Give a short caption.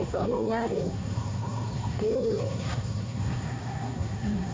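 Women's voices talking, carried over a steady low hum.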